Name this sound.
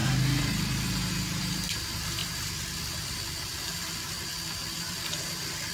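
vehicle engine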